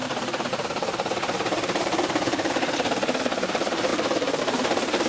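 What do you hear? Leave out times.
Narrow-gauge C2 steam locomotive working hard as it approaches, its rapid exhaust beats growing steadily louder.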